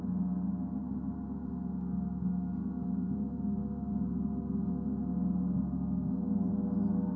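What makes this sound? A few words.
gong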